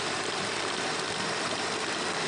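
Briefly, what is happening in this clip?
Electric stand mixer running steadily, its flat beater mixing an egg into creamed butter and sugar in a steel bowl.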